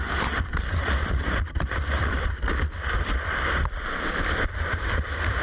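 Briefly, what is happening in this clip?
Classic cross-country skis sliding in groomed tracks, heard through a camera mounted on the ski: a steady loud hiss of ski on snow over a low rumble, with scattered knocks as the ski jolts in the track.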